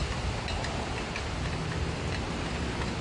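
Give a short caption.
Scattered, irregular light clicks and ticks of a wrench and screwdriver working a screw loose on a pocket bike's gas tank, over a steady low background rumble.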